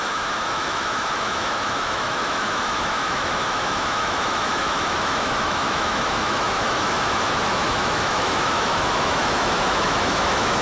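Twin JetCat P120 gas turbines and rushing air heard from a camera on the nose of a large RC jet as it rolls down the runway: a steady rushing hiss with a faint high tone, growing slowly louder.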